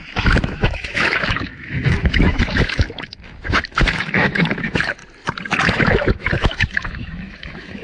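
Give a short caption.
Sea water churning, gurgling and splashing around a GoPro as it goes under and through the surf, with irregular sharp knocks and surges of water noise.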